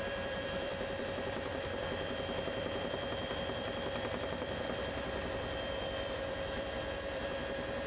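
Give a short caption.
Helicopter in flight heard from inside the cabin: a steady deep rotor drone with several constant whines above it, one of them high-pitched.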